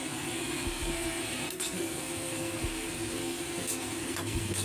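Shredded cabbage and carrots sizzling in a stainless steel frying pan on a gas burner, with a metal spoon clinking against the pan as the vegetables are stirred: one sharp clink about two seconds in and several more near the end.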